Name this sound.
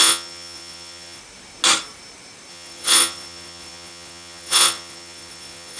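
metronome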